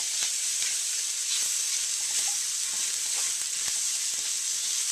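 Rice and vegetables sizzling on high heat in a wok, stirred and tossed with a slotted spatula that knocks and scrapes against the pan now and then.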